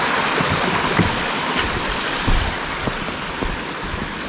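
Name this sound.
stream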